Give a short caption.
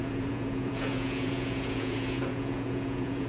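Steady electrical hum of a powered-up CNC vertical milling machine while its table is jogged from the handwheel pendant.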